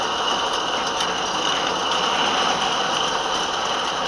Galvanised stock wire fencing with the wind blowing a gale ... two contact mics pushed into the wire elements ... listening to the ensuing clatter on headphones was wonderful ...